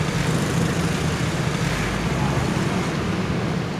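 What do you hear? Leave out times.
Steady city street traffic noise, a continuous wash of motorbike and car engines.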